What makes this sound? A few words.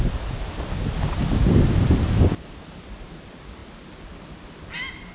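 wind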